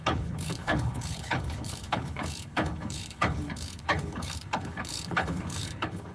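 Hand ratchet clicking in steady strokes, about one and a half a second, over a low steady hum, typical of the Detroit Diesel 6-71 being turned over by hand.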